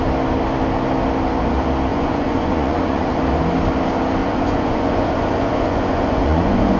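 Jeep Rubicon running steadily: an even low rumble with a steady drone of engine and road noise.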